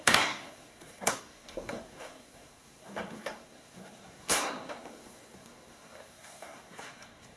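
Hard plastic clicks and knocks of the Numatic George vacuum's motor head being unlatched and lifted off its drum and the parts inside being handled: two sharp clicks at the start, another about a second in, a louder knock about four seconds in, then softer handling.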